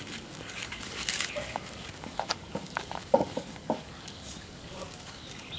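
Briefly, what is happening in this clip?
Light crackling and rustling of charred, string-tied leaf parcels being handled and untied, with scattered small clicks.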